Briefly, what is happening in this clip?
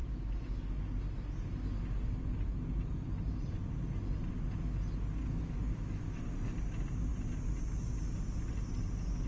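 Mazda ND Roadster's four-cylinder engine and road noise while driving, picked up by a car-mounted action camera's microphone.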